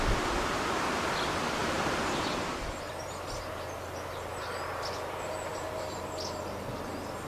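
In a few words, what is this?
birds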